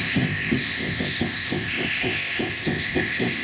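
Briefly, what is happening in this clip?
Electric hair clippers buzzing as they shave a head down to the scalp.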